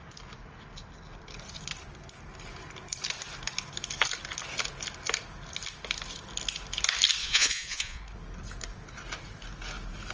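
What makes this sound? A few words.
tissue paper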